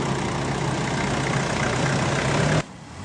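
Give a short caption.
Jeep Cherokee engine running steadily at low revs while it crawls over rough ground, growing slightly louder.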